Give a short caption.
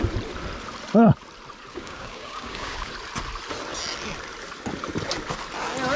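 Dirt bike engine running at low speed, the throttle opened and eased off in short bursts.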